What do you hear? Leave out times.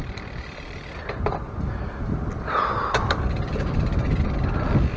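Wind buffeting the microphone and road rumble from a bicycle being ridden, with a few light clicks and rattles from the bike.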